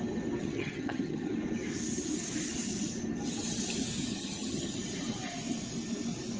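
Compressed air hissing from a stopped electric train's air system, in two bursts: a short one, a brief break, then a longer one that slowly fades. A single sharp click about half a second in.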